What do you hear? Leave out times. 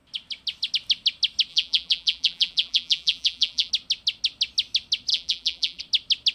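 A small songbird, the one Indonesian bird keepers call klik-klik, gives rapid, evenly repeated high chattering notes.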